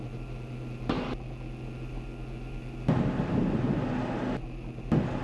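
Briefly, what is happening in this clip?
Cockpit noise of a hydrogen fuel-cell electric Piper demonstrator on its takeoff roll at full power, with the electric motor and propeller driven by battery and fuel cell together: a steady low hum.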